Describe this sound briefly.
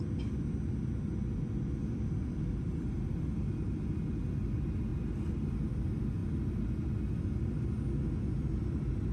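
Steady roar of engine and airflow noise inside the cabin of a Boeing 737-800 in flight, heard from a window seat, with a faint steady hum running through it.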